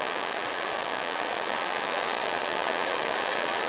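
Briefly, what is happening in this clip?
Steady beach ambience: an even rushing hiss of wind and surf.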